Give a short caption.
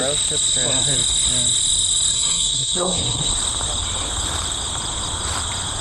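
Crickets trilling in a steady, continuous high-pitched chorus.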